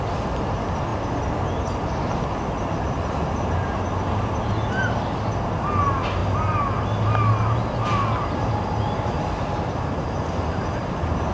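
A crow cawing five times in quick succession about halfway through, each caw a short rising-and-falling call. Under it runs a steady low background rumble.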